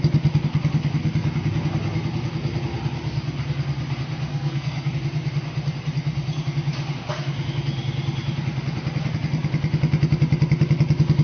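Yamaha Xabre's single-cylinder four-stroke engine idling through an aftermarket Suzuki Satria FU muffler, giving a steady, even exhaust pulse. It gets a little louder near the end.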